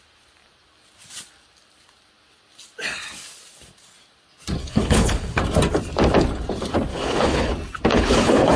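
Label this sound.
log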